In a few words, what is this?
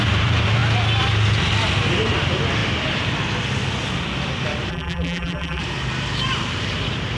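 voices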